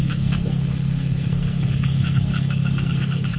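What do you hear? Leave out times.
Field ambience.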